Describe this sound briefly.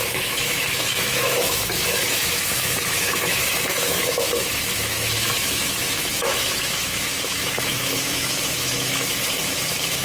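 Mutton pieces sizzling in hot oil in a pot.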